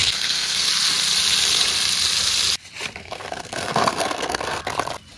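Whole butter fish shallow-frying in butter in an aluminium pan, a steady loud sizzle that cuts off abruptly near the three-second mark. After it come a few quieter irregular rustles and taps.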